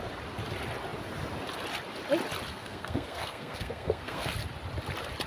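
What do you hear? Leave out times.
Wind buffeting the microphone over the wash of shallow sea water and surf, with a few brief faint rising squeaks.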